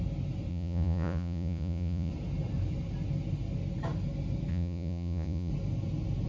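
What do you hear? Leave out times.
Steady low rumble of the MOB GoldenPass panoramic train running, heard from inside the carriage, with a few faint clicks.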